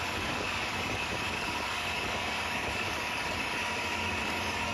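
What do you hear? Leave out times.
1967 John Deere 4020 tractor engine running steadily while pulling a plow, a constant low drone.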